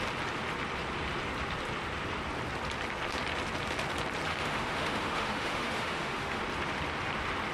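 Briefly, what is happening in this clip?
Rain-on-rooftop ambience track: a quiet, steady hiss of rain with scattered sharp drop ticks.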